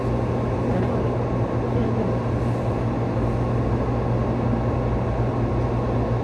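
Steady low hum and rumble of a standing Busan Metro Line 4 rubber-tyred light-metro train, its onboard equipment running while the train is stopped.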